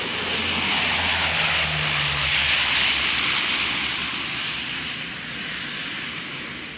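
Bombardier CL-415 water bomber's twin turboprop engines and propellers passing low, swelling to their loudest about two seconds in and then fading away.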